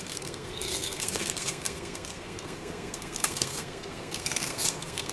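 Plastic snack wrappers crinkling as packets are picked up and moved about, in soft, scattered crackles.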